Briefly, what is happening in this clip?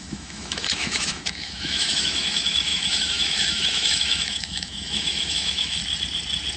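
Spinning reel being cranked on a lure retrieve, giving a faint whirring in stretches.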